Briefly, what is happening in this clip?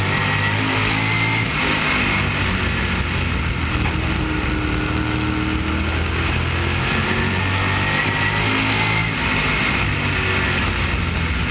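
Open-wheel oval race car's engine at racing speed, heard from on board the car.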